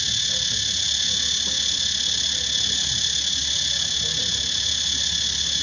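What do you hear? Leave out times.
Steady, high-pitched chorus of insects with a fast pulsing trill.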